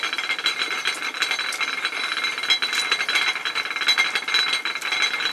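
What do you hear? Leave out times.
A rapid metallic rattle with a steady high whine.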